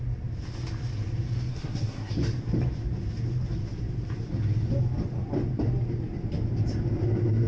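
JR West 521 series electric train heard from the driver's cab, running and picking up speed after leaving a station, with a steady low motor hum and wheels clicking over rail joints and points.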